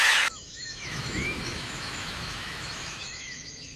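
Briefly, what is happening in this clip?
Birdsong ambience: many birds chirping and calling over one another in short rising and falling whistles.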